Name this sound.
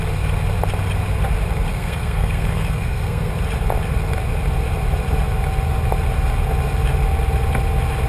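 boat engine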